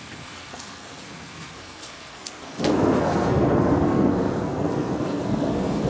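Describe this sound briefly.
Rain falling.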